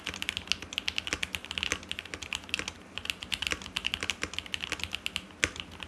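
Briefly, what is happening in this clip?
Fast, continuous typing on a KBD67 Lite R2 mechanical keyboard with JWK Black linear switches on a polycarbonate plate.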